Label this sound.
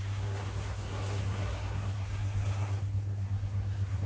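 ocean waves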